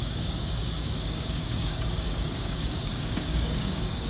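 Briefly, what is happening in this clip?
Steady outdoor background noise: a constant high hiss over a low, unsteady rumble of wind on the microphone.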